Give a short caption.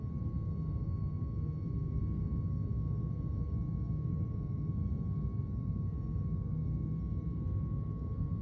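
Cabin noise of a Boeing 737 in flight, climbing out after takeoff: a steady, dense rumble of jet engines and airflow with a thin steady whine above it.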